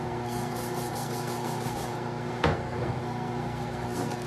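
Laminar flow hood's fan running with a steady hum. A sharp knock comes a little under two and a half seconds in, and a few brief high hisses come through.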